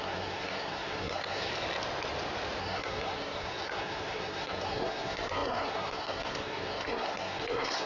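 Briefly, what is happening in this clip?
Light, scattered clicks and taps of dry wooden sticks knocking together as they are lashed to a table frame with cord, over a steady outdoor background hiss.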